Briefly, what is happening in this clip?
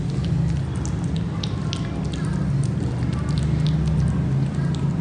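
A one-month-old kitten eating wet cat food from a plastic lid: quick, irregular wet chewing and lip-smacking clicks, over a steady low hum.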